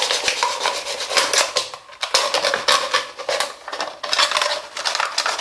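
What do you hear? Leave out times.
A knife blade sawing through a thin plastic drink bottle to cut off its top.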